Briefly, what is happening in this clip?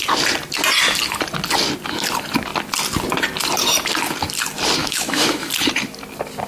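Close-miked chewing and mouth sounds of a man eating rice and meat patties: irregular wet smacks and small clicks as he chews and swallows.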